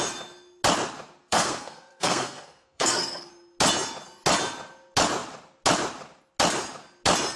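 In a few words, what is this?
pistol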